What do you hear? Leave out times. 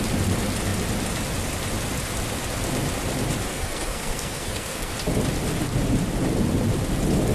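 Steady rain falling on a wet surface.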